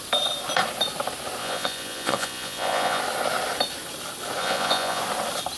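Small rotating display turntable running: an uneven mechanical whirr with scattered light clicks and ticks, and one sharp click just under a second in.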